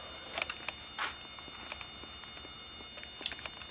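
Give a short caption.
Steady electrical buzz with a set of high whining tones, the background noise of an old camcorder tape recording.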